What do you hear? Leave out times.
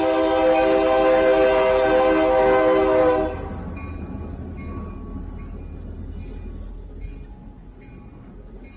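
Diesel freight locomotive's air horn sounding a short blast.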